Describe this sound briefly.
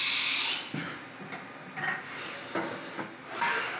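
2008 Haas VF-2B vertical machining center running under power: a steady hum with several held tones, as the table traverses on its axes.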